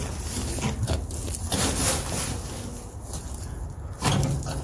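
Clay soil tipped out of a wheelbarrow, pouring and sliding onto a mound of soil in rough, crackly rustles with small knocks, with a few heavier thuds about four seconds in.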